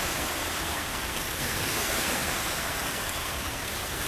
Wake builds as tanker passes, New Orleans, Louisiana - Building Wake
CA-14(quasi binaural) > Tascam DR100 MK2
New Orleans, LA, USA